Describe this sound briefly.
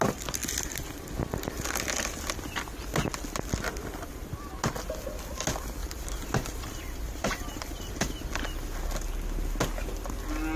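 Hand axe chopping at the dry frond bases on a palm trunk: about twenty sharp, separate knocks at an irregular pace.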